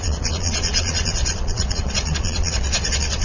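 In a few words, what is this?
scraping tool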